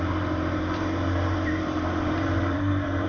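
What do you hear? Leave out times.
A vehicle engine held at steady high revs, as if straining under load.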